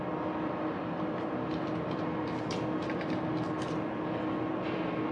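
Steady drone of city traffic with a constant hum underneath. Light scratchy clicks of a pen writing on paper come and go through the middle.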